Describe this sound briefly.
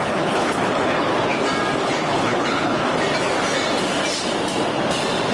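FK-610BL semi-automatic finger joint machine running, a loud, steady mechanical noise with faint irregular knocks over it.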